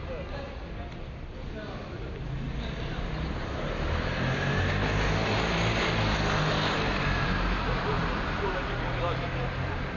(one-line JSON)
{"title": "Place de l'Université, Aix-en-Provence - early evening ambience", "date": "2014-01-06 17:30:00", "description": "ambience at Place de l'Université on a Monday early evening\n(PCM D50, OKM2)", "latitude": "43.53", "longitude": "5.45", "altitude": "214", "timezone": "Europe/Paris"}